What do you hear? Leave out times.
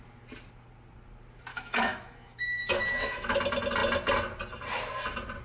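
Kitchen cooking noises: a plastic spatula scraping and tapping in a nonstick frying pan in irregular short bursts.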